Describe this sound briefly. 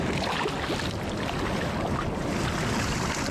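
Steady wind noise on the microphone over water lapping against a kayak hull on open sea, with a few light knocks.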